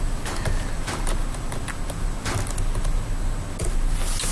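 Computer keyboard keys tapped in a few short, scattered keystrokes, with one sharper click a little before the end.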